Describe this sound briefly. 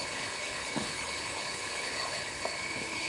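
Electric hand mixer running steadily, its beaters creaming butter with eggs and sugar in a large bowl.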